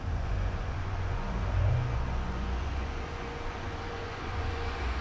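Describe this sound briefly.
Road traffic passing: vehicle engines rumbling unevenly and tyre noise, swelling as vehicles go by, with a faint steady hum.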